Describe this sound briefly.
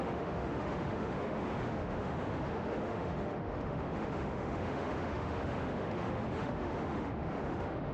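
Loud, steady wind rush on the microphone of a camera travelling on a moving motorcycle, mixed with the motorcycle's engine and road noise.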